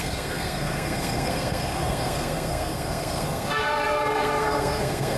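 Diesel locomotive horn sounding one blast of about a second and a half, a little under four seconds in, several pitched notes at once, over a steady low rumble from the approaching train.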